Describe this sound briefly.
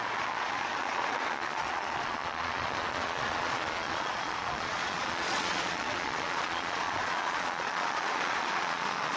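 Freeway traffic passing below: a steady, even rush of tyres and engines from many cars, with no single vehicle standing out.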